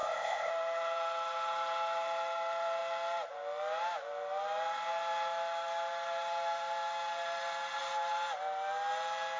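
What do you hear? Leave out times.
Steam locomotive's chime whistle, sounding several notes at once, blown in three long blasts with only short breaks between them, each blast opening with a brief upward slur as the valve opens.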